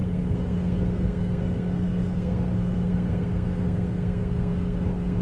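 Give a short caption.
Jet airliner cabin noise in flight: the turbofan engines and air rush make a steady, even drone with a strong low hum and a few fainter higher tones held constant throughout.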